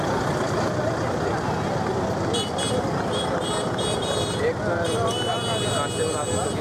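Crowd of people talking over one another on a street. About two and a half seconds in, a high-pitched vehicle horn sounds in several short blasts, then holds for nearly two seconds.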